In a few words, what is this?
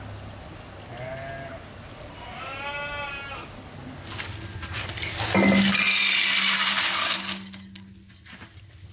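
livestock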